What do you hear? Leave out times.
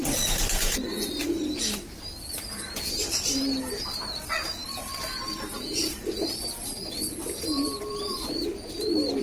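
Pigeons cooing in low, rolling coos over a run of rapid, high peeps from squabs begging while being fed.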